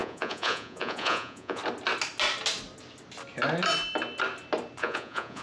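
Hand screwdriver backing the screws out of a flat-screen TV's stand base: a run of quick metal clicks and clinks from the screwdriver, screws and stand parts. About three and a half seconds in, one clink rings briefly.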